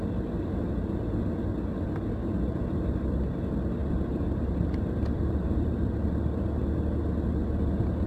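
Steady low rumble of a car's engine and tyres heard from inside the cabin while driving slowly on a snow-covered road, with a couple of faint clicks about halfway through.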